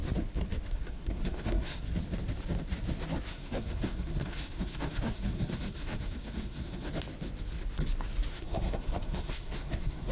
A 2/3 full plastic ballpoint pen writes in blue on a blanco A4 paper. Recorded with a Zoom H5N.
paper, ballpoint, pen, write, scribbling, writing, signature